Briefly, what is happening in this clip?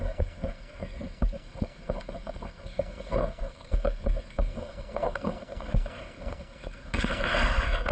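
Rustling and scattered knocks of handling noise on a body-worn action camera, with jacket fabric and gloves brushing the housing.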